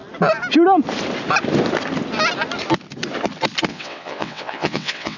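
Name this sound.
goose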